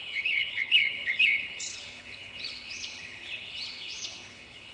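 Birds chirping over a steady high hiss. A quick run of short chirps comes in the first second and a half, followed by repeated rising-and-falling whistled notes.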